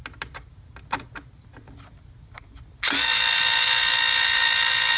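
A few faint clicks, then about three seconds in a cordless electric screwdriver's motor starts suddenly and runs with a loud, steady whine, driving out the single Phillips screw on an air purifier's rear panel.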